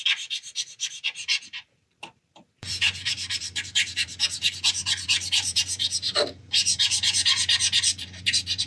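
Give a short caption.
Chisel felt tip of an adhesion-promoter applicator pen scrubbing back and forth on a plastic tailgate sidewall, a fast run of short scratchy strokes.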